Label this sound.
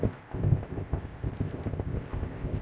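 wind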